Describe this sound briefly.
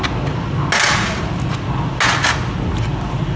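Brass clock movement parts clacking sharply against metal and the bench as they are taken out and set down: several separate knocks.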